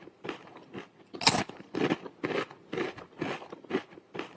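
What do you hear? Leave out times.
Someone chewing crunchy chips close to a studio microphone.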